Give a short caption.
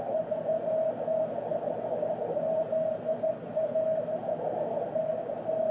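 Amateur radio receiver audio on 432 MHz: a weak steady-pitched CW tone in the hiss of a narrow CW filter, wavering in strength as a moonbounce (EME) signal fades.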